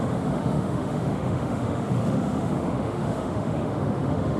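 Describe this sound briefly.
Boeing 737 jet engines on landing approach: a steady rushing roar that eases off slightly as the aircraft touches down and rolls along the runway.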